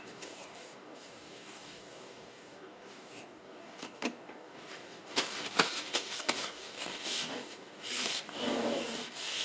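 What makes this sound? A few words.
scraping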